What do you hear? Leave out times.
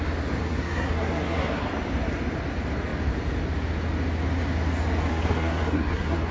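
City street traffic noise with a steady low engine-like hum running throughout.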